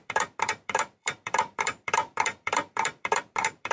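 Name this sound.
ticking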